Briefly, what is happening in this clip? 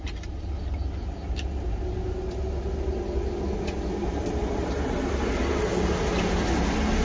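Low steady rumble of an idling truck engine heard in the cab, with a few light clicks of wooden chopsticks against a steel lunch container.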